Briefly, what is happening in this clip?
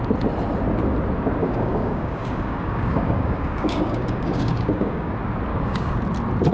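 Small clicks and rustles of hands working a fishing hook and jig, over a steady low rumbling background noise.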